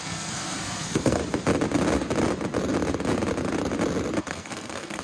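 Fireworks going off in a rapid, dense barrage of cracks and bangs, getting louder and thicker about half a second in.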